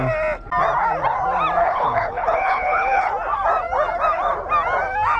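Many sled dogs yelping and barking together, a dense chorus of overlapping high, bending calls that sets in just under half a second in and carries on without a break.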